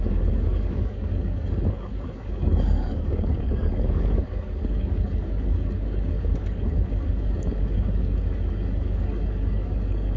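Old pickup truck's engine running, heard from inside the cab as a steady low rumble, with brief dips in level about two seconds and four and a half seconds in.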